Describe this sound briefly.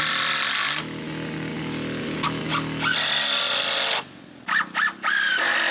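A power tool running in two loud bursts.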